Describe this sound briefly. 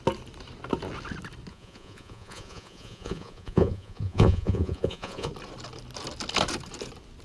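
Hand saw cutting dry branch wood in several short spells of quick, even strokes, with pauses between them. Sharp knocks of wood on wood come in the gaps.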